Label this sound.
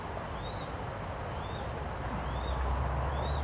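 goshawk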